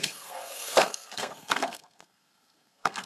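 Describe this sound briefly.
Traxxas Rustler RC car coming closer at speed.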